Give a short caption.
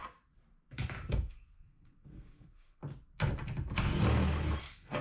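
Cordless drill-driver spinning out Torx T30 screws from a Sea-Doo's plastic cover.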